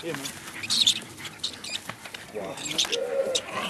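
Men's excited wordless calls and whoops, with short high-pitched squeaks scattered among them.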